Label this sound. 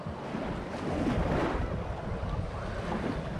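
waves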